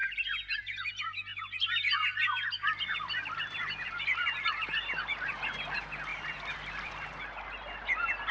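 Many birds chirping and calling in a dense chorus of short, quick calls, over a faint steady low hum; a soft hiss joins about two and a half seconds in.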